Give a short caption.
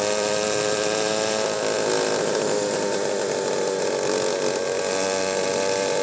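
Motorcycle engine running under way.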